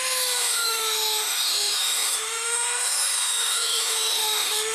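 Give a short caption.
Dremel rotary tool with a metal cut-off wheel, mounted in a router base, spinning up to a steady high whine.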